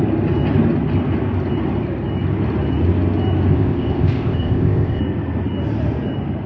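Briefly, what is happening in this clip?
Steady low mechanical rumble with some engine-like low hum.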